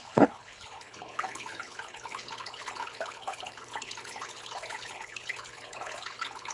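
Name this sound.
aquarium water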